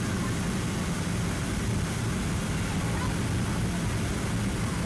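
Steady cabin noise inside a passenger aircraft on its landing approach: engine drone and rushing airflow, loud and even throughout.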